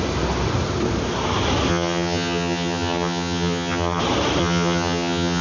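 Steady rushing noise, swelling softly about every two and a half seconds, with one brief high tone about three and a half seconds in.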